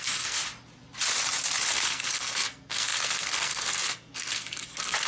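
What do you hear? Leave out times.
Aluminium foil being crinkled and pressed over an oval flan mould, in loud bursts with short pauses.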